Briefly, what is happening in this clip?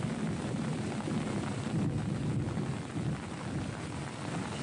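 Steady low rumbling of wind buffeting the microphone, rising and falling in strength throughout.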